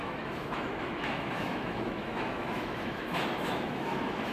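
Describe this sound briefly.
New York City subway train pulling into an underground station. A steady rumble grows louder as the cars roll in, with wheels clacking over the rail joints, often in quick pairs.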